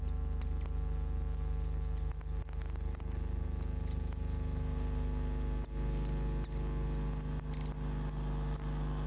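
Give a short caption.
Man-made electromagnetic fields picked up by a loop antenna and played as sound: a loud, steady low hum with many stacked steady tones, buzzing and scattered clicks and crackles.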